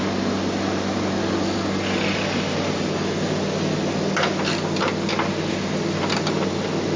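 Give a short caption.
Steady hum of a ventilation fan running.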